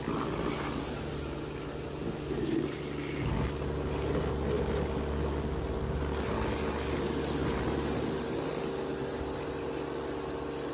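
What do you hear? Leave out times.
Pressure washer running steadily, its jet of water spraying against the metal underside of a lawn mower deck, with the spray swelling louder now and then as the wand moves.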